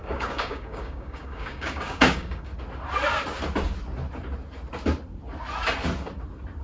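Scattered knocks and rustling from things being handled and set down, with two sharper knocks, one a little under 2.5 seconds in and one past the middle, over a steady low hum.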